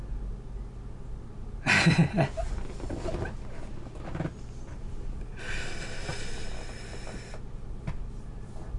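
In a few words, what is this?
laughter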